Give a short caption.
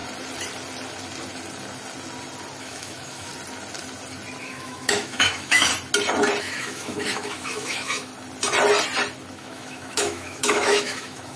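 Spatula stirring and scraping paneer cubes in sauce in a sizzling nonstick frying pan, with knocks of the spatula against the pan.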